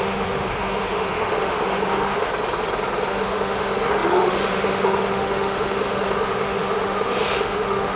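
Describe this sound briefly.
Mobile crane's diesel engine running steadily at a constant speed while it holds a load.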